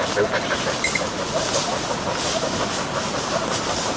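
A pointer panting, breath after breath, with a small sharp click about a second in.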